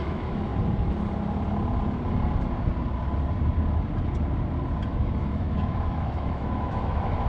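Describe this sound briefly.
A vehicle engine running steadily, a constant drone with a low hum and a higher steady tone.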